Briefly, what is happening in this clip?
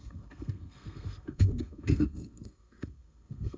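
Handling noise of a rifle-mounted scope camera being adjusted and repositioned: irregular bumps, knocks and rubbing.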